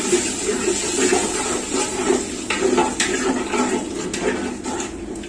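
Metal spoon stirring and scraping a wet, spiced onion mixture in an aluminium cooking pot: irregular light scrapes and clicks against the pot.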